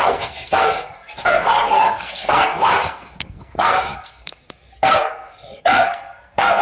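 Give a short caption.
Dog barking repeatedly and loudly, in runs of several quick barks broken by short pauses.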